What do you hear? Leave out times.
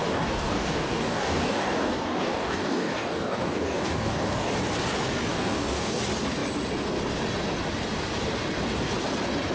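Cars of a mixed manifest freight train rolling past at close range: a steady, loud rumble and clatter of steel wheels on the rails.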